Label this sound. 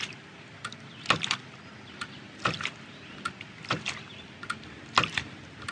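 ram pump valve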